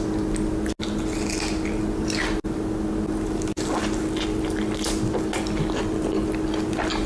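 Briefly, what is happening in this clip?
Close-miked eating.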